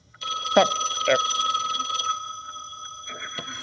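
A telephone ringing: one long, steady ring that starts about half a second in and weakens over the second half, with a couple of brief voice sounds over it.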